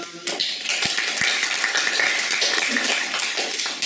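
Audience applauding, starting about half a second in.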